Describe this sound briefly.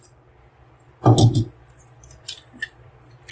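Plastic clicks and clacks from a large transforming robot toy's joints and parts as they are handled and adjusted, in short irregular bursts.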